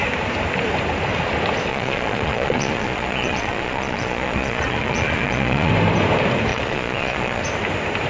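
Distant Mitsubishi Triton pickup engine working its way down a steep, slippery mud slope, swelling briefly about five and a half seconds in, over a steady outdoor hiss with short high chirps scattered throughout.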